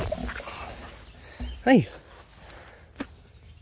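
Handheld camera rig brushing through garden plants: low bumps and scuffs of handling noise that fade to quiet. A man calls "hey" once, about two seconds in.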